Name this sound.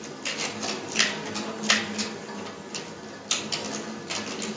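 clicks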